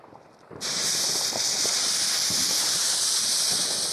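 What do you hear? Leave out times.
Three Weco Star Rockets fired together. Small clicks and crackles of the burning fuses come first.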